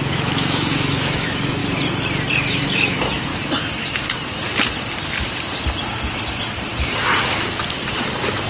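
Outdoor ambience with birds chirping, a low steady hum that fades after the first few seconds, scattered clicks and knocks, and a short hiss about seven seconds in.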